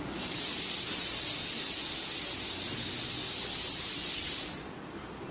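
A loud, steady, high-pitched hiss that starts suddenly about half a second in and cuts off suddenly after about four seconds.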